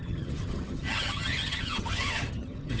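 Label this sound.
fishing reel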